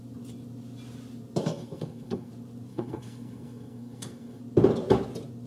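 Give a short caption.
A metal fork clinking and scraping against a plate and a nonstick frying pan: a few scattered knocks.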